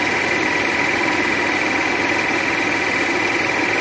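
Projector running: a steady mechanical whirr with a fast, even rattle and a high hum over it, with no clunks or changes.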